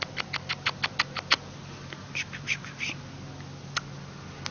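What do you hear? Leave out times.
Quick runs of small clicks and smacks as a cockatiel's beak nibbles at a person's pursed lips in a beak kiss.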